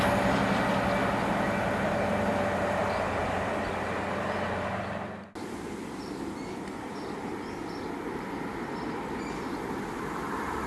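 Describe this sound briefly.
A diesel passenger train passing.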